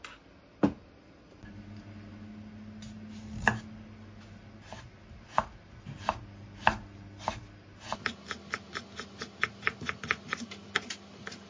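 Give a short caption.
Kitchen knife chopping carrots into thin strips on a wooden cutting board.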